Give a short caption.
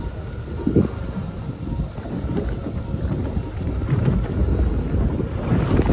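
Wind buffeting the microphone over the wash of water around a small boat, with a few scattered knocks and clicks.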